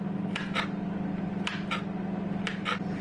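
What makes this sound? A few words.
knife chopping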